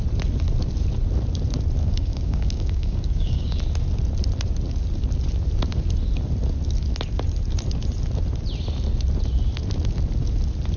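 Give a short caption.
Wood fire in a fireplace crackling: scattered sharp pops and snaps over a low steady rumble.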